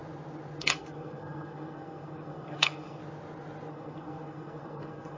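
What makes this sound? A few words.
glue gun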